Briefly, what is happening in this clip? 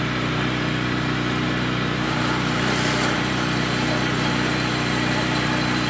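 Kalamazoo 8C horizontal metal-cutting band saw running with a steady motor hum.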